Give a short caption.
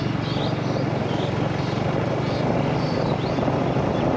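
Yamaha MT-15's single-cylinder engine running at low road speed, heard from the rider's seat.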